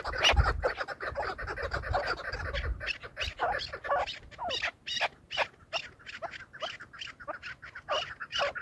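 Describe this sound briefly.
Chukar partridges calling: long runs of short, rapid clucking 'chuk' notes.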